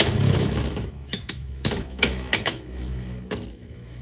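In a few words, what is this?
spinning top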